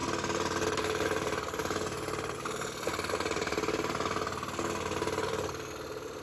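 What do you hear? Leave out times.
Scroll saw running steadily, its fine 2/0 blade cutting puzzle interlocks in 1/4-inch Finnish birch plywood.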